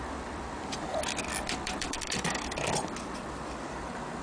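A quick flurry of metallic clicks and rattles, about one to three seconds in, as the brass movement of a Hermle wall clock is handled.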